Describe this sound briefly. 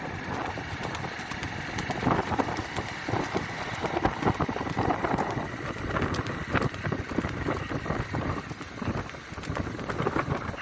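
Wind buffeting the microphone of a moving vehicle over the steady sound of its motor, with a galloping horse's hooves clattering on the asphalt and growing fainter as the horse drops behind.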